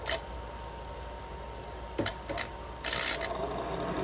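A few light clicks as a copper wire is handled against metal, then a brief hiss about three seconds in as the wire's tip meets the end of a metal conduit. The contact closes a microwave oven transformer circuit that is ballasted through a small space heater.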